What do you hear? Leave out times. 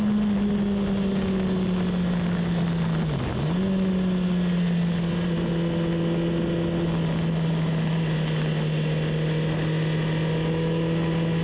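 Car engine heard onboard during track-day laps, running under load over steady wind and road noise.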